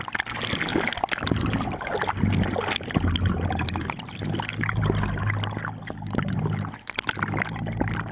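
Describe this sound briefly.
Sea water gurgling and splashing around a camera held just under the surface, with an uneven low rumble that swells and fades.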